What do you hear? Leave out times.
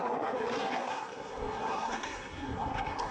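Skateboard wheels rolling over the asphalt of a pump track.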